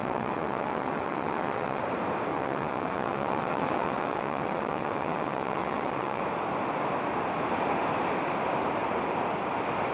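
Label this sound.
sea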